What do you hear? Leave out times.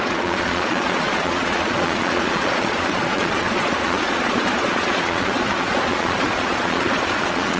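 A small creek running over rocks: a steady rush of water through a shallow riffle.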